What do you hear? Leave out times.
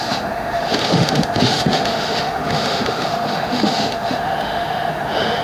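Cardboard trading-card cases being handled and set down on a table.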